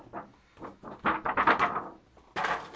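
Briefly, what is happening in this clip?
Corrugated cardboard box being handled as its top flap is pulled open.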